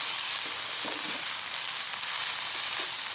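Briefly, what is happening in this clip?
Fried tofu cubes and red bell pepper sizzling steadily in oil in a nonstick pan. A wooden spatula scrapes and knocks against the pan as the mix is stirred.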